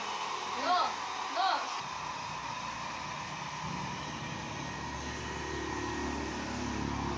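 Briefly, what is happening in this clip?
Handheld hair dryer blowing steadily with a constant whine, drying a Siberian husky's thick coat.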